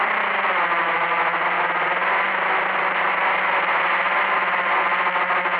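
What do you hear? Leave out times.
Blade 350 QX quadcopter's four electric motors and propellers running steadily in a hover, heard close up through the camera mounted on the drone.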